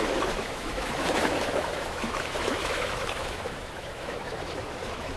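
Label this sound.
ocean waves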